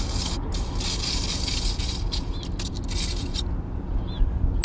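Aerosol carburetor cleaner spraying in hissing bursts: two longer sprays of about a second each, then several short ones. A sharp thump near the end.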